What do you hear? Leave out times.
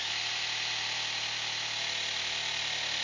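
Cordless drill running steadily with an 8-gauge tap and countersink bit, cutting a countersunk set-screw hole into a plastic climbing hold.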